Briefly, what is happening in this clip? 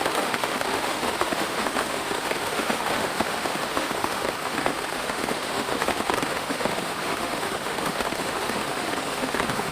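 Steady rain pattering on the nylon tarp canopy overhead and the leaf-covered forest floor.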